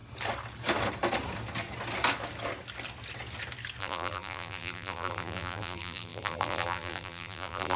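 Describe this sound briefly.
Soapy dishwater sloshing and splashing in a stainless steel sink as rubber-gloved hands scrub dishes with a sponge under the suds, in irregular swishes.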